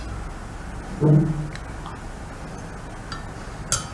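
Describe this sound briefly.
A steel table knife clinks against a ceramic plate while cutting and lifting a slice of soft sponge cake.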